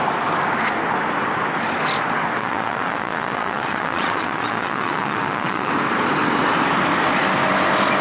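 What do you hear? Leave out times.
Steady hum of city traffic from the surrounding streets.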